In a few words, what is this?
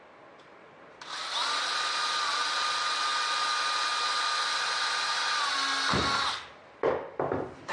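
cordless drill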